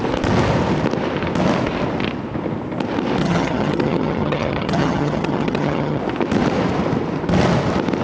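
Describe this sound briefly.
Aerial fireworks display.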